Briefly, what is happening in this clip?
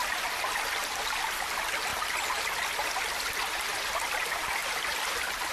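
Steady sound of running water, like a babbling stream, with a fine trickling texture and no change in level.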